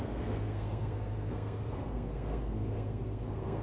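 A boat's engine drones steadily, with wind buffeting the microphone and sea noise.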